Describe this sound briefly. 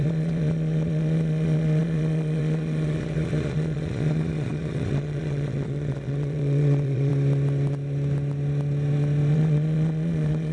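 Kawasaki Ninja ZX6R's inline-four engine running under way at cruising speed, its pitch creeping up slowly and changing step a few times as the throttle and gears change.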